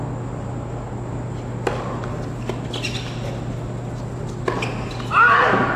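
A point of tennis on a hard court: sharp racket-on-ball strikes about one and a half, two and a half and four and a half seconds in, with short high squeals between them, the loudest just before the end, over a steady low hum.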